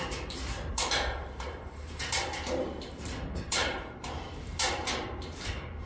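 Irregular metallic clicks and clanks, roughly one cluster a second, from hardware being worked by hand on steel pallet racking, over a steady low hum.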